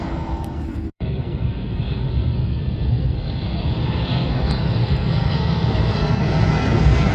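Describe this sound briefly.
Large twin-engine jet airliners on final approach passing low overhead: a continuous jet engine noise with whining tones that slowly fall in pitch.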